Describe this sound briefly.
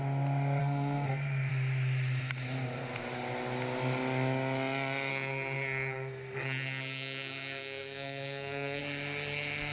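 Several four-cylinder Spec Miata and B-Spec race cars driving past one after another on a wet track at an easy cool-down pace after the checkered flag. Each engine note rises and falls as the car passes, with a hiss of tyre spray that swells with each car.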